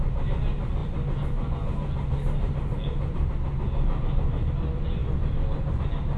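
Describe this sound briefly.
Running sound of a JR West 221 series electric train heard from inside the car: a steady low rumble of wheels on rails and running gear, with a faint hum and a few light ticks.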